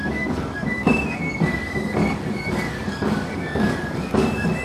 Allauch, France - Fete de la Saint Eloi sortie église
Sortie de la messe pour la Saint Eloi à Allauch
Exit of the Mass for the Saint Eloi in Allauch
26 June 2016, 11:23